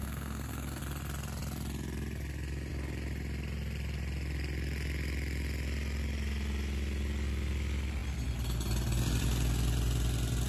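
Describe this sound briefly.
A motor running steadily at idle.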